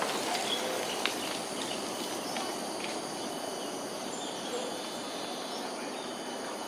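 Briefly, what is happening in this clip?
Steady outdoor background ambience.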